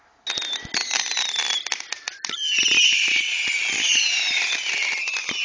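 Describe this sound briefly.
Fireworks going off.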